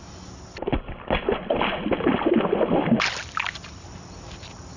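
Water sloshing and splashing in the shallows at a muddy pond edge: a quick run of splashes lasting about two seconds, starting about a second in and dying away after three seconds.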